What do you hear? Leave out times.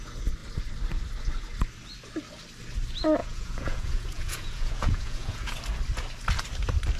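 Handling noise from a handheld camera being swung about: a fluctuating low rumble with scattered knocks and clicks, likely footsteps on rock among them.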